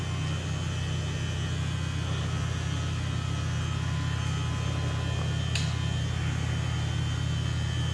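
Steady low electrical mains hum with a faint high whine above it, and one faint click about five and a half seconds in.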